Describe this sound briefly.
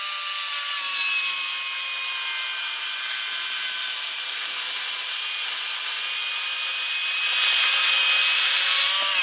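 ECHO 58-volt battery chainsaw cutting through a log. Its electric motor whines up to speed at once, runs steady with a rising and falling pitch as the chain bites the wood.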